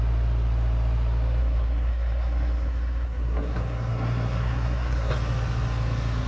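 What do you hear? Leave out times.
Excavator's diesel engine running steadily.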